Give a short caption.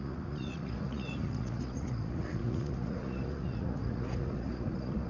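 Small birds chirping in short repeated clusters, a few times, over a low steady rumble of outdoor background noise, with a thin steady high whine.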